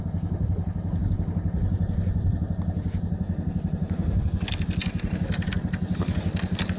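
A small engine running steadily with an even, rapid low chugging. From about four and a half seconds in come a few light clicks and taps.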